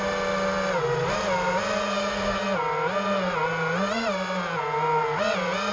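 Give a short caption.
FPV quadcopter's electric motors and propellers whining, the pitch rising and falling over and over as the throttle changes.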